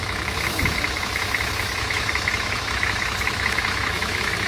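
A vehicle engine running steadily at a low, even note, with a brief bump a little under a second in.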